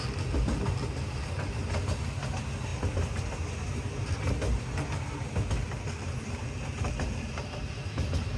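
Miniature railway train heard from aboard a coach as it rolls along the track: a steady low rumble with frequent sharp clicks of the wheels over the rail joints.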